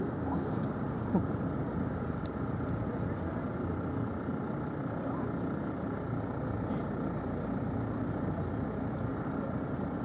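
Crowd of spectators chatting, a steady murmur of many voices, with one short louder sound about one and a half seconds in.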